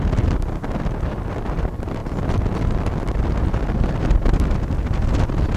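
Wind buffeting a phone's microphone on a moving motor scooter: low, gusting noise with the scooter and road noise blended in underneath.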